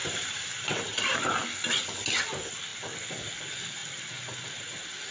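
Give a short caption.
Fish belly and potato pieces sizzling in hot oil in a kadai, while a metal spatula stirs them, scraping and clinking against the pan.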